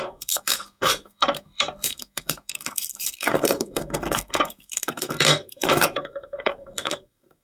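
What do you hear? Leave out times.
A GFCI outlet being taken apart with a small screwdriver.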